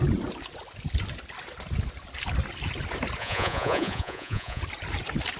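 Wind buffeting the microphone over water splashing around a small outrigger boat, with a few sharp knocks on the boat near the end.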